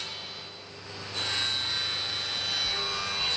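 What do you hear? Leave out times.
10-inch table saw with a 3 hp belt-driven induction motor cutting wood on its sliding crosscut table.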